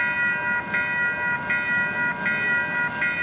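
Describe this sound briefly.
Railroad crossing bell ringing in rapid, evenly spaced strokes while the crossing signals flash.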